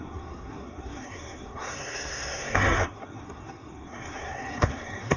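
DeWalt cordless driver running a screw into the siding: a burst of about a second that gets louder just before it stops, then a quieter run about three and a half seconds in with a few clicks near the end.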